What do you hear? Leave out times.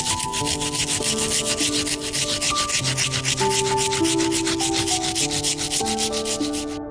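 Boiled egg being grated on a small grater.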